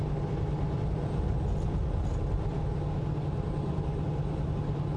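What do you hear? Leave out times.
Semi truck's diesel engine and road noise droning steadily from inside the cab at highway cruising speed.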